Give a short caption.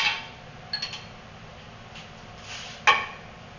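Irregular sharp metallic clinks and knocks with a bright ring.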